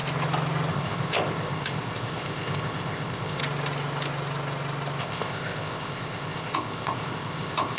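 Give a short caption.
Scattered sharp metallic clicks and clinks of a socket wrench working a front suspension stud nut.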